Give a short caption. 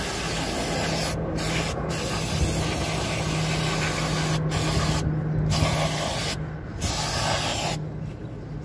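Aerosol can of brake cleaner spraying onto a drum brake assembly: a loud hiss in long bursts, broken by several short pauses as the nozzle is released and pressed again.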